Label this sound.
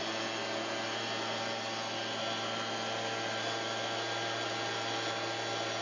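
leaf blower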